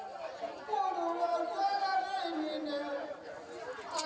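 Devotional recitation through a microphone and loudspeaker, a voice moving in long, gliding notes.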